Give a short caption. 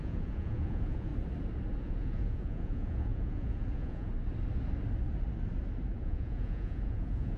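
Seoul subway Line 8 train rumbling on the track behind the platform screen doors.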